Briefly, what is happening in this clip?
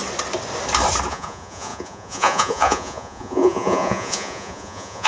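Irregular small clicks, taps and light knocks of hands handling a milling machine's one-shot lube oil pump: its plastic reservoir bowl, pump body and oil line fittings.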